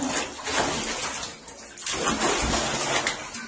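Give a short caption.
Water running and splashing in a bathtub while a cat is washed in it.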